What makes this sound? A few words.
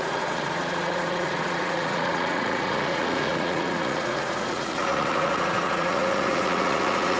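air compressor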